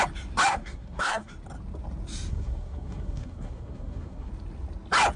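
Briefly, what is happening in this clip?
Small dog barking from inside a moving car, about fifteen short sharp barks in ones, pairs and threes, over the low rumble of the car.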